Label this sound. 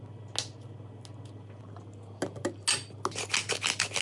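kitchen utensils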